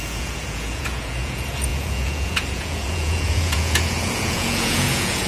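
A low vehicle rumble that swells in the middle and fades again, with a few light clicks as the side engine cover of an Iseki tractor is pushed shut.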